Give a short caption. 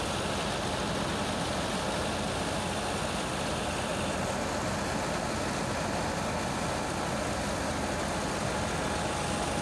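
Tractor-driven threshing machine running steadily under load as sheaves are fed in: the diesel engine and the thresher make one continuous mechanical din, with a faint high whine that drifts slightly in pitch.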